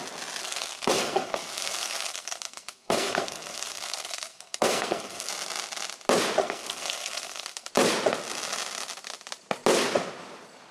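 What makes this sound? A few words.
fireworks cake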